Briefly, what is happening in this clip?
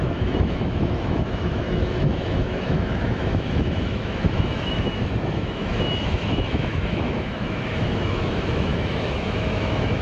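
Boeing 777-200ER's GE90 turbofan engines running at taxi power, a steady jet whine over a low rumble.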